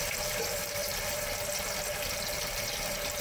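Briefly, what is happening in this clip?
Flour-and-tapioca-battered tofu deep-frying in hot oil in a wok: a steady sizzle that swells and eases a little.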